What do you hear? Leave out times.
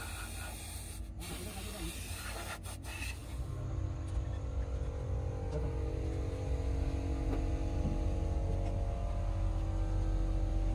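Workshop noise.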